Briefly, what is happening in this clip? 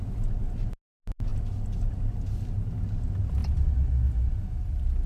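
Low, steady rumble of a car heard from inside its cabin.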